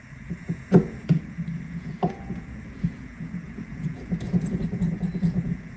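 A few light, scattered clicks and taps of small tools and screws on a smartphone's frame during reassembly, over a faint low rumble.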